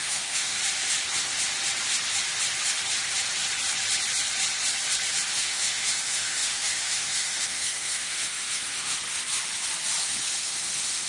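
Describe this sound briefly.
Adhesive tape slitting and rewinding machine running: a loud steady hiss of tape being drawn off and wound onto the small rolls.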